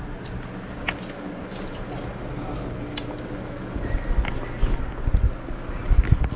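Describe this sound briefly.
Handling noises inside an air handler cabinet.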